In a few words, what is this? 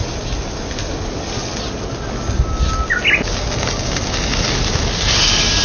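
sizzling meat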